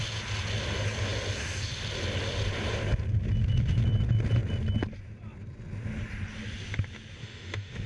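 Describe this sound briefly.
Freefall wind rushing hard over a skydiver's helmet camera.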